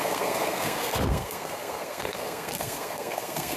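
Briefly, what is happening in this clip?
Small spring-fed stream of ice-cold water running out from under a rock and flowing over stones, a steady close water sound.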